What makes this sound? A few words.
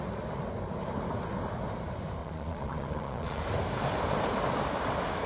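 sea waves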